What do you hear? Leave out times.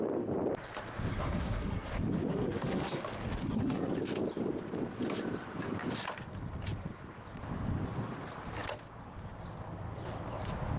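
Drawknife stripping bark from a poplar pole: irregular scraping strokes along the wood, with several sharp knocks of the blade.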